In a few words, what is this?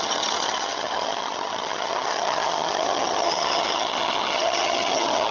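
armored vehicle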